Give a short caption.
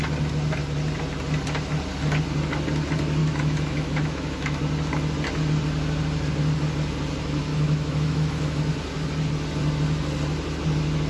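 Small fishing boat's motor running at a steady cruising speed, a constant hum over the rush of water along the hull.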